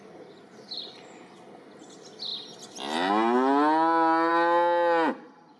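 Domestic water buffalo lowing: one long call about two and a half seconds in, rising in pitch at first and then held for about two seconds before it cuts off sharply.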